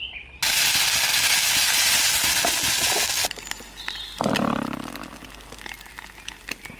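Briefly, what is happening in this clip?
Woodland birdsong, several small birds chirping and singing.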